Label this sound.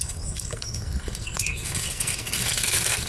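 aluminium foil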